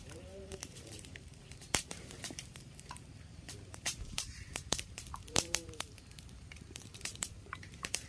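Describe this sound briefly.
Irregular crackling and tearing as hands break open and peel the skin off cooked sweet potatoes.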